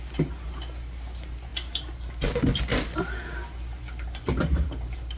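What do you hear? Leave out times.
Scattered clicks and knocks of plastic bottles and containers being handled and moved on refrigerator door shelves, with a few duller thumps.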